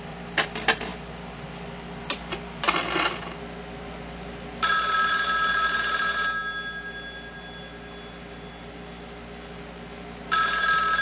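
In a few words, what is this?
telephone bell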